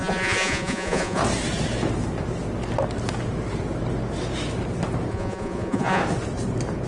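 A Cavachon puppy scuffling about on a tile floor: soft rustling and a few light knocks and taps, with one sharper knock about six seconds in.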